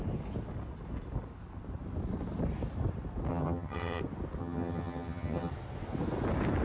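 A car horn gives one short toot about three and a half seconds in, over wind buffeting the microphone and road noise from a moving car. The wind grows loudest near the end.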